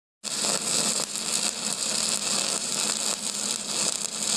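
Stick welding arc crackling and hissing steadily, starting abruptly about half a second in.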